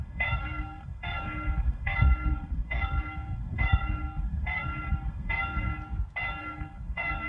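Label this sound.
crossing bell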